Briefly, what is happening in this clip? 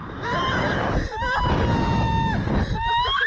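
Two riders screaming while being flung about on a slingshot (reverse-bungee) ride.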